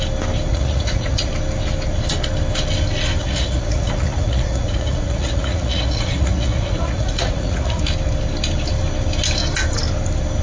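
A cat eating from a metal bowl: faint, irregular crunches and small clicks, over a low steady background hum.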